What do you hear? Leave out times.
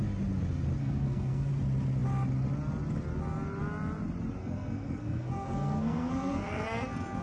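A group of motorcycles idling and revving, their engine pitch rising and falling again and again.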